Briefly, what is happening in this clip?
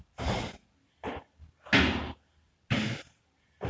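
A man's hard, heavy breathing mid-workout.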